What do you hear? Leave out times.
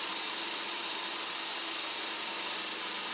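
Electric power drill driving a carbide end mill in a tapered-roller-bearing toolpost drill, milling 316 stainless steel: a steady motor hum and high tone over the continuous noise of the cut.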